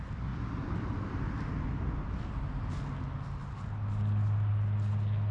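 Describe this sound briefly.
A motor vehicle engine passing.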